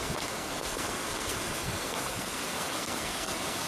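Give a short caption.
Steady rushing of a mountain torrent, the Rio Valgrande, in its rocky gorge, an even hiss of white water.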